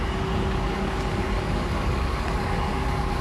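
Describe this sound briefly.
Renault Master van's 2.3-litre diesel engine idling steadily: a low rumble with a faint steady hum.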